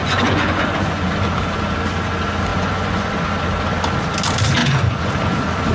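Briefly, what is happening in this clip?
Small crawler excavator's diesel engine running steadily under load.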